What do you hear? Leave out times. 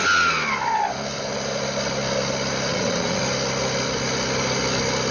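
Straight-piped, decatted turbo-back exhaust of a Škoda Fabia vRS 1.9 TDI PD diesel with a hybrid turbo, heard at the tailpipe while driving hard.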